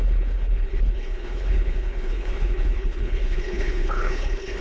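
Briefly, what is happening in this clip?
Strong wind buffeting the microphone in a steady heavy rumble, with a constant drone running underneath.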